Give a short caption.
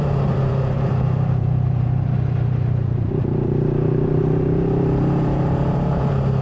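2009 Kawasaki Versys 650's parallel-twin engine running under way.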